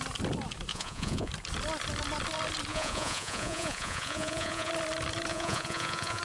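Electric snowmobile's e-bike hub motor whining as it drives, its pitch swelling up and down several times and then holding steady and creeping slightly higher from about halfway, over a constant rough rattling and rushing noise.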